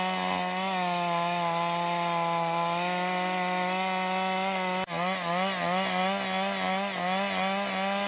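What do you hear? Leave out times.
Stihl 382 two-stroke chainsaw running at full throttle while ripping lengthwise down a wooden plank, its engine pitch wavering up and down as the chain loads and frees in the cut.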